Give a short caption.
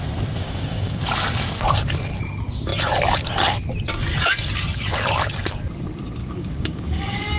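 Steel ladle stirring and scraping in a metal kadai of soya chunk and potato curry that has just had water added.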